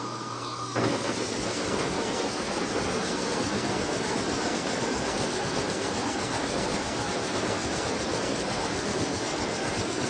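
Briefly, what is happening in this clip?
Picanol jacquard label loom: a steady hum with a whine.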